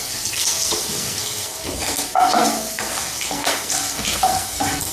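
Chana and urad dal frying in hot fat in a non-stick kadhai as a tempering, with a light sizzle. A flat spatula scrapes and knocks against the pan several times, loudest a little over two seconds in.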